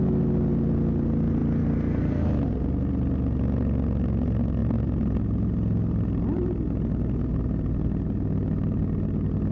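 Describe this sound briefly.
Triumph Scrambler 1200 XC's 1200 cc parallel-twin engine running steadily at cruising speed, heard from the rider's seat.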